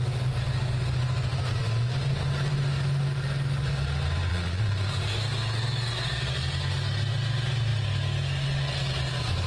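School bus engines running under load as the buses push against each other, a deep steady rumble whose pitch shifts a little about halfway.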